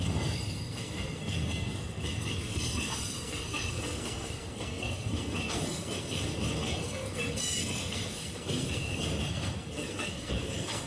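Empty steel ore gondola wagons rolling past close by, their steel wheels clattering steadily over the rails, with one sharp knock about seven seconds in.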